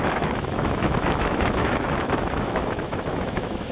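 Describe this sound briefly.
Wind buffeting the microphone at the window of a moving passenger train, over the train's steady running noise, with frequent short clicks and rattles.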